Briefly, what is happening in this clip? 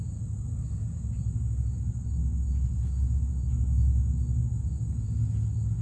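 Outdoor background.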